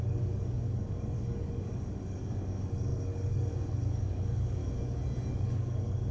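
Steady low mechanical hum with a faint high whine above it, unchanging throughout: the room tone of a shop running its refrigeration and fans.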